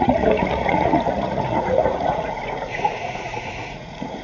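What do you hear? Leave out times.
Scuba diver breathing through a regulator, heard underwater.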